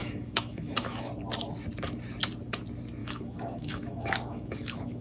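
A person chewing food with the mouth close to the microphone: faint, irregular wet clicks and crunches, about two or three a second.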